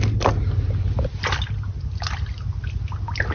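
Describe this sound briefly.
Water sloshing and dripping as it is disturbed.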